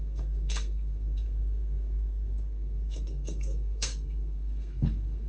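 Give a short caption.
Hair-cutting scissors snipping hair held over a comb: a run of crisp snips at irregular intervals, over a steady low hum.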